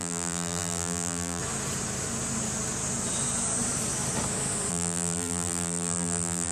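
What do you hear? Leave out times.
Honeybees buzzing steadily around an open hive, a low even hum, with a steady high-pitched insect chorus above it.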